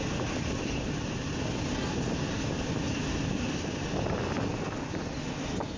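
Passenger ferry's engines rumbling steadily, heard from its open upper deck, with wind on the microphone.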